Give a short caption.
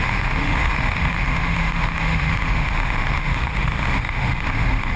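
Wind and road roar on a Subaru WRX STi's front bumper at track speed, with the car's turbocharged flat-four engine note rising and falling as it accelerates and lifts through the corners.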